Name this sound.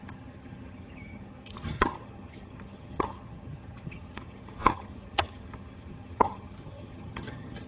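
tennis racket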